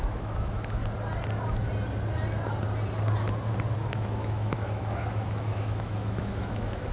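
Steady low hum of idling motorcade vehicles, with indistinct voices in the background and a couple of sharp clicks around the middle.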